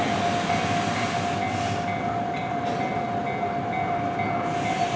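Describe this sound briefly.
Railroad level-crossing warning bell ringing steadily while the barriers are down.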